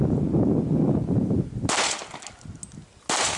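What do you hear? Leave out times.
Glock 22C .40-caliber pistol fired in slow, deliberate single shots.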